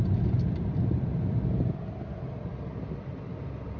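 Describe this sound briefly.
Volkswagen Polo heard from inside the cabin while driving at about 65 km/h: a steady low rumble of engine and road noise.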